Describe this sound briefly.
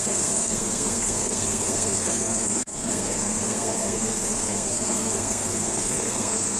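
Sweet wheat-flour mathri deep-frying in hot oil: a steady bubbling sizzle with faint scattered crackles.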